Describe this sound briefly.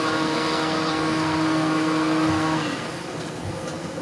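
Australian elephant beetle (Xylotrupes ulysses), a rhinoceros beetle, making a steady buzzing hum when disturbed, by rubbing its abdomen against the inside of its wings.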